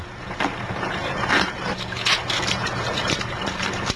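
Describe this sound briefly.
Scattered clicks, scrapes and crinkles of hands working a plastic 2-litre pop bottle, as dry ice goes in and a rubber balloon is fitted over its neck.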